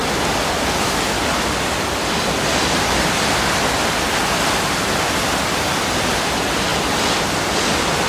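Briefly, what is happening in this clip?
Steady rush of wind and sea water along a ship under way, an even noise with no distinct events.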